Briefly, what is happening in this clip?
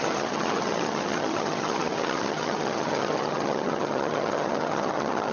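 Steady engine drone of the aircraft carrying the camera: a constant hum with a few held tones over a rushing hiss of air noise.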